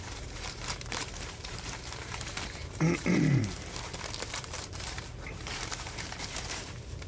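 A plastic poly mailer with bubble lining being torn open and crinkled by hand: continuous crackling and rustling of plastic. About two and a half seconds in, a short low hum of a voice, falling in pitch, stands out above it.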